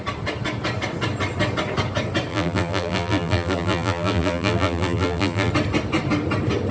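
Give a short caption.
Narrow-gauge steam locomotive drawing its coaches slowly into a station.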